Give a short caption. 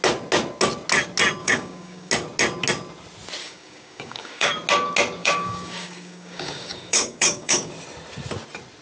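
A soft-faced mallet taps the cylinder of a TGB 50cc scooter engine in six short bursts of four to six quick taps each, knocking the cylinder loose from the crankcase.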